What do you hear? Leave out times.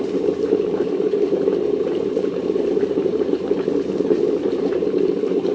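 Electric jug kettle heating up and coming to the boil.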